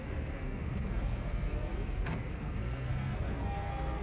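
City street ambience: a steady rumble of road traffic from cars and buses, with one sharp click about halfway through.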